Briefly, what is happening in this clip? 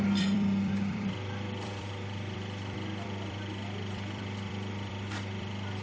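Paper plate making machine running with a steady electric-motor hum.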